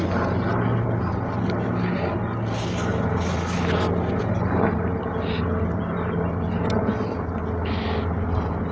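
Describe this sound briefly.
Steady low engine drone from construction machinery at a concrete pour, with passing vehicles swelling up and fading away several times.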